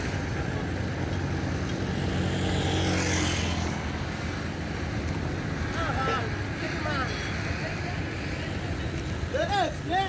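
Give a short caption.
Steady low engine rumble of road-construction machinery, among them a single-drum road roller working close by.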